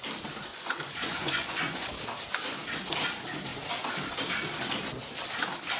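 Mask-making machinery running: a dense, irregular clatter of clicks and knocks from the earloop welding machine and the machines around it, with a few short high tones and a sharper knock near the end.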